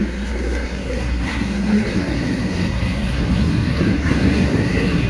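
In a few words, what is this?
diesel locomotive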